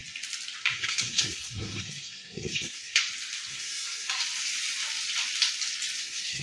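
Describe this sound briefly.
Hot tempering oil with mustard seeds, sesame seeds and curry leaves sizzling in a nonstick frying pan around freshly added pieces of steamed patra, a steady hiss broken by scattered pops and crackles.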